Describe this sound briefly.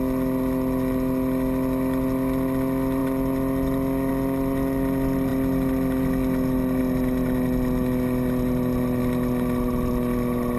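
Triumph Street Triple's three-cylinder engine running at steady revs while cruising.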